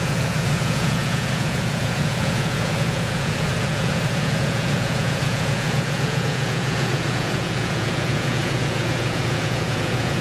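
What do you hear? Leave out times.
1970 Chevrolet Camaro Z28's V8 engine idling steadily, with a fast, even low pulse.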